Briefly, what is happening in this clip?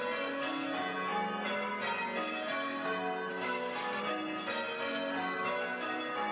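Church bells being change-rung. Ringers pulling ropes swing the tower's ring of bells full circle, and the bells strike one after another in a steady, unbroken run of strokes at many different pitches.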